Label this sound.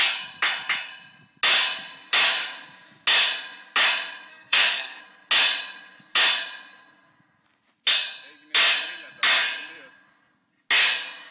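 hammer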